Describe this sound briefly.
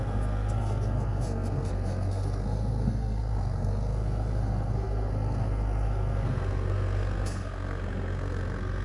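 Komatsu D31P bulldozer's diesel engine running steadily, mostly low-pitched.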